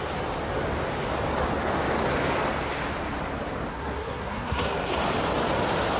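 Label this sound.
surf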